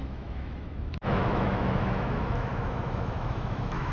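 City street ambience: a steady wash of passing traffic with a low rumble. It breaks off for a moment about a second in, after which the street noise is louder.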